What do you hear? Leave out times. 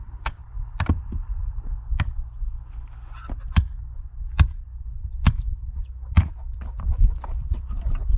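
A hatchet chopping firewood.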